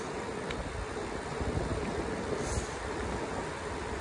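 Wind buffeting the microphone over tyre rumble on rough asphalt as a bicycle descends a mountain road at speed. The noise stays steady, with a faint click about a second in.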